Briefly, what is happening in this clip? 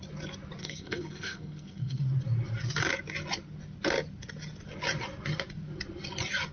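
Small craft scissors fussy cutting around a stamped dragonfly in paper.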